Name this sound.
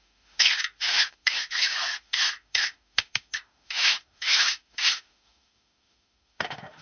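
scraping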